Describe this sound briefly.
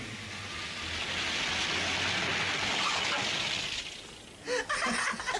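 Renault 12 car engine running as the car drives slowly up a driveway.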